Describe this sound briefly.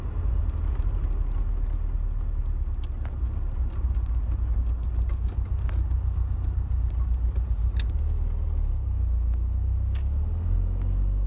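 Open-top car driving at low speed, heard from the open cockpit: a heavy, steady low rumble of engine, road and wind.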